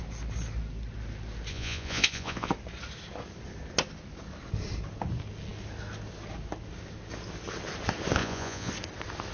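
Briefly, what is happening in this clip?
Light plastic plates being handled and set down on a tiled ground.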